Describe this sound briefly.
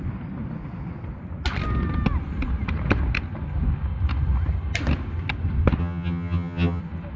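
Fireworks display: a rapid string of sharp crackling reports over a continuous low rumble of booming shells.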